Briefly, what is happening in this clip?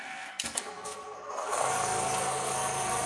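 Automatic template sewing machine at work: a few sharp clicks and shifting whirs.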